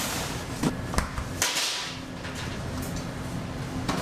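Bakery kitchen work: two sharp knocks about a second in, then a short hiss, over a steady background hum.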